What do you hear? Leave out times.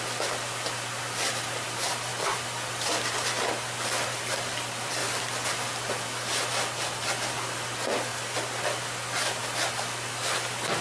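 Soft, irregular taps and scratches of a metal utensil pressing dry pine and cedar shavings down into cardboard toilet-paper tubes, a few sharper knocks among them.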